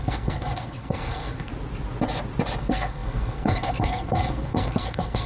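Chalk writing on a chalkboard: a string of short sharp taps and brief scratches as characters are written and circled.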